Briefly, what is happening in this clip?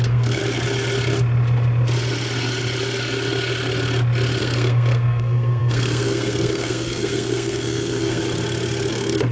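Jet wood lathe motor humming steadily while a carbide turning tool cuts a spinning log blank, a continuous rasping scrape of tool on wood. The scrape breaks off briefly several times as the tool lifts from the wood, while the lathe hum carries on.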